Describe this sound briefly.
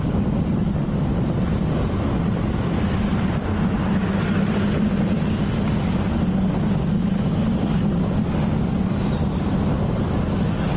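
Emergency siren sounding in spells over the steady drone of a motorcycle's engine and wind.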